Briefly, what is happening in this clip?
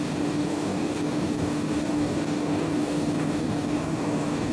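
1987 Gazelle 6 IMR reel-fed printing press running, a steady mechanical hum with a constant low drone as the paper web runs through its rollers.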